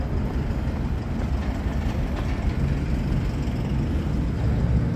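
Steady low rumble of city street traffic, with a short hiss near the end.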